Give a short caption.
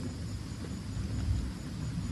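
Gentle rain falling, with thunder rumbling deep and rolling, swelling and fading in waves.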